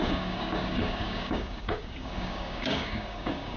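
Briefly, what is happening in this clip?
Hand screwdriver driving screws into the plastic housing of a campervan electric hook-up inlet on a van's side panel: a run of irregular clicks and ticks.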